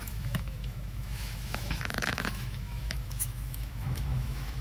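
Power-supply cables and plastic connectors being handled: a few light clicks and ticks, with a brief rustle of cables about two seconds in.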